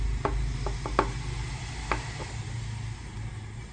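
Handling noise from crochet work: about six light clicks and taps in the first two and a half seconds as nautical cord and a tapestry needle are worked through the strap, over a steady low hum.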